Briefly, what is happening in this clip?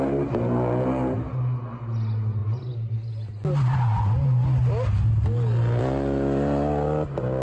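Rally car engines run loud and hard as the cars pass. The engine note climbs and drops over and over as each car accelerates up through the gears.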